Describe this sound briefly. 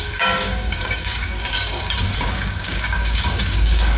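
Olive oil gently sizzling around whole garlic cloves and split chili in an aluminium frying pan, with small scattered crackles and pops as a wooden spoon stirs the garlic. A low steady hum lies underneath.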